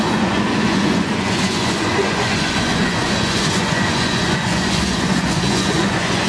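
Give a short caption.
Freight cars (covered hoppers and tank cars) rolling past at close range: steady rumble of steel wheels with a clickety-clack over the rail joints.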